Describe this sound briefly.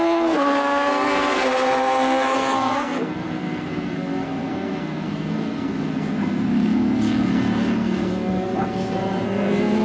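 Several sportbike engines racing past at high revs, their pitch climbing and dropping back as the riders shift up through the gears, with overlapping bikes at different pitches.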